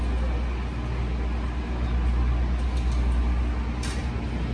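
Steady low engine drone with an even rumble, and one sharp click about four seconds in.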